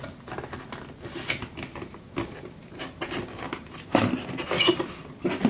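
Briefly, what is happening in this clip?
Cardboard box packaging and plastic wrapping being handled and pushed back into a power supply's box.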